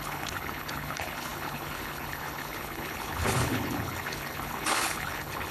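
Chicken tikka masala sauce simmering in a wide pan, bubbles popping with small scattered ticks. Louder handling noises come in about three and a half and five seconds in, and loudest in the last second.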